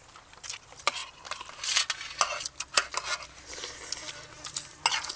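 Metal spoons and forks scraping and clinking against a stainless steel serving tray as food is scooped up, in irregular clinks and scrapes several times a second.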